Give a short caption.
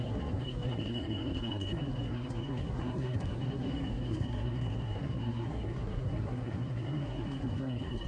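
Radar detector alerting on Ka-band police radar.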